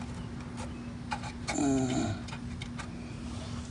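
Scattered light clicks and ticks over a steady low hum, with a short murmured voice sound about two seconds in.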